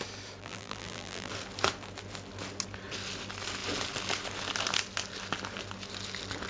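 Bubble wrap and a plastic sleeve crinkling and crackling as hands tug a wrapped plant pot free and work at its tape, with irregular sharp crackles throughout.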